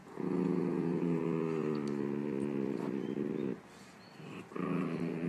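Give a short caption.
Small dog's low, drawn-out growling grumble, typical of dogs 'talking' at each other in play.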